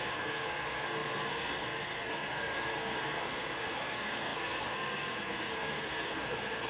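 Stainless-steel puffed-snack machine running with a steady motor and blower whir, while puffed corn pieces spill off its steel tray into a plastic bin.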